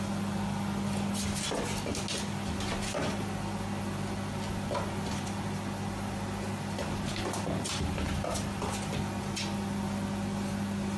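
A cat batting at a mirror: sharp taps and knocks in two short clusters, about one and a half seconds in and again about seven and a half seconds in, over a steady low hum.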